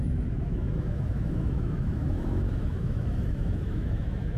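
Street traffic in a jam: engines of cars and motorbikes idling and creeping along, making a steady low rumble.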